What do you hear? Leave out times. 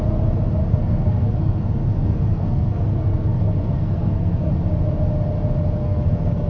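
Mercedes-Benz O405NÜ bus's diesel engine running steadily with a low rumble and a thin whine that slowly falls in pitch.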